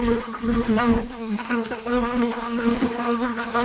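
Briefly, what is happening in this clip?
A fly's wings buzzing.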